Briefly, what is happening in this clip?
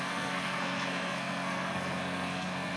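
McCormick ZTX 260 tractor engine running steadily under load while pulling a five-furrow reversible plough through the soil, with a low engine hum under a broad rush of noise.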